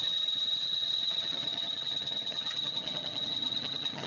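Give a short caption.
Fly cutter in a drill press cutting a circular hole in sheet metal, with a steady high-pitched squeal over the cutting noise.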